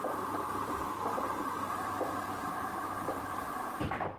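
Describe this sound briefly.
Hoover H-Wash 300 Plus front-loading washing machine tumbling its load in the wash: the drum turns with sloshing water and soft knocks.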